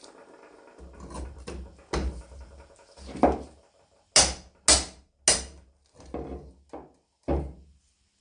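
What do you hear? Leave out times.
Hand-tool work on an old wooden cannon carriage: a nail puller prying at the nails and rusty iron strap. It is heard as irregular stop-start knocks, metal clinks and stretches of scraping.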